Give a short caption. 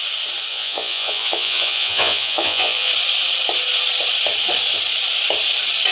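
Onion, tomato and ginger-garlic paste sizzling steadily in oil in a pot while a wooden spatula stirs them, with scattered short scrapes and knocks of the spatula against the pot. The paste is being sautéed until its raw smell cooks off.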